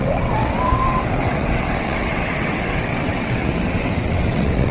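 Big ocean waves breaking on the shore: a steady rush of surf. In the first second a thin, faint tone glides upward and holds briefly before fading.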